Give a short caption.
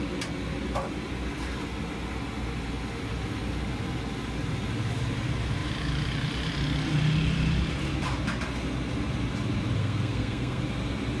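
Steady street-stall background noise, a low rumbling drone like nearby traffic or a burner.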